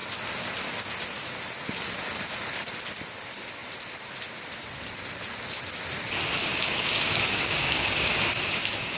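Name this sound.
rain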